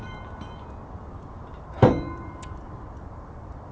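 A metal weight plate being hoisted on fishing line gives one sharp clank about two seconds in and rings briefly afterwards, with fainter metallic ringing before it.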